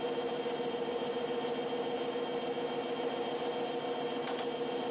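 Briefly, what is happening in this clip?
Craftsman wood lathe running at a steady speed with a steady hum, spinning a small cherry workpiece.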